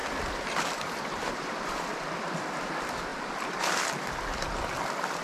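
Footsteps crunching through snow-dusted, frozen leaf litter, a few steps about a second in and a louder one near four seconds in, over a steady rushing background noise.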